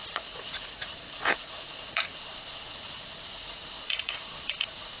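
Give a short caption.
Steady hiss from a camcorder's microphone, broken by about a dozen sharp clicks and short scratchy rustles, some in quick clusters, from the handheld camera being handled.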